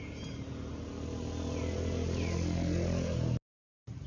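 A motor vehicle's engine running steadily and growing louder, as if approaching, with a few short falling chirps above it. The sound cuts off abruptly just before the end.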